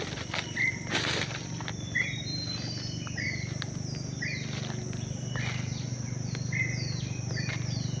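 Tropical forest ambience: a steady high drone of insects, with repeated short whistled animal calls, about one a second, many of them quick falling notes. Footsteps rustle through dry leaf litter, loudest about a second in.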